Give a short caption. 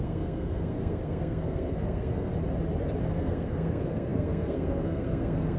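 Diesel engine of a double-decker coach running at low speed as it pulls slowly across the terminal lot, a steady low drone.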